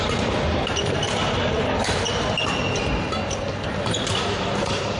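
Badminton doubles rally: sharp racket-on-shuttlecock hits, often less than a second apart, echoing in a large sports hall. A court shoe squeaks briefly on the floor midway through, over background chatter.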